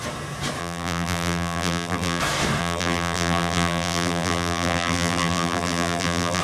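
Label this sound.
steam train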